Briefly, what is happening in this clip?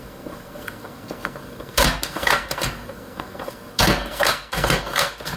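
Pampered Chef plunger slicer cutting lemons in quick strokes, each push of the plunger driving the fruit through the blade with a sharp clack. A short burst of three or four strokes comes first.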